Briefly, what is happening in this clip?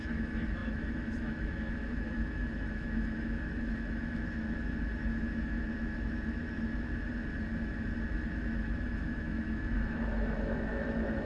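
Cessna 208B Caravan's PT6A turboprop engine and propeller running, heard inside the cockpit during the landing roll-out and taxi.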